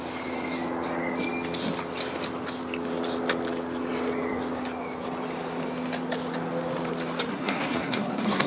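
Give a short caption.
Boerboel puppies whimpering in short high glides over a steady low hum.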